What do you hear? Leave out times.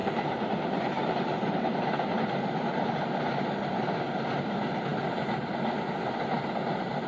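GE U20 diesel-electric locomotive hauling a passenger train over a steel girder bridge.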